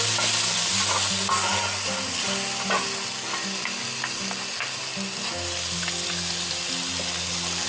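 Two wooden spatulas tossing sticky dried anchovies, garlic slices and chillies in a nonstick frying pan. A light sizzle runs under the stirring, with occasional clicks of wood against the pan.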